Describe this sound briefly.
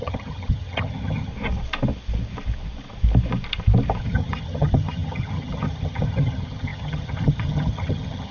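A canoe being poled downstream through fast river current: water rushing and slapping around the hull, with irregular knocks and splashes throughout.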